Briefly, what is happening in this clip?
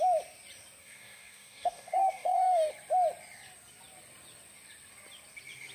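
Spotted dove cooing.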